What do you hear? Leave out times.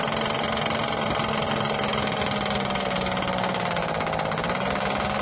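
Power demolition hammer driving an Oz Post steel ground spike into the soil, a loud, rapid, continuous hammering.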